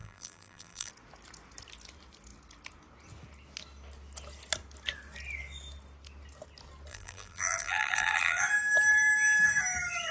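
A rooster crows once, the loudest sound, a drawn-out pitched call from about seven seconds in lasting nearly three seconds. Before it come soft wet squishes and small clicks of hands rubbing a thick marinade into a raw whole chicken on a metal tray.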